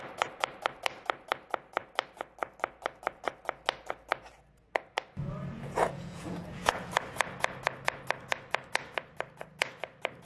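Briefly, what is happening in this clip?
Chef's knife chopping on a cutting board.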